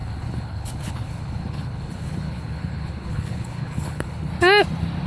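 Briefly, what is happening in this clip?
Horses cantering on a grass arena, their hoofbeats muffled under a steady low rumble.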